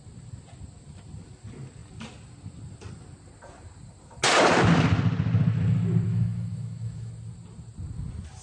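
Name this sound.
shotgun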